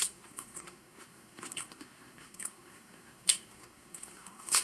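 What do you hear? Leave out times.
Close-miked eating: chewing and crunching with many small wet mouth clicks as pieces of food dipped in sauce are eaten.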